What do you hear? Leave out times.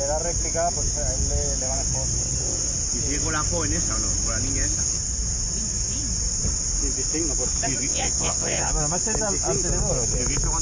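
Steady high-pitched chorus of insects such as crickets or cicadas, with people's voices faint in the background.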